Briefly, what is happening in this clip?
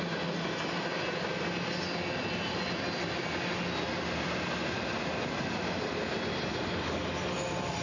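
Freight train cars rolling past close by, steady wheel clatter on the rail joints with some wheel squeal.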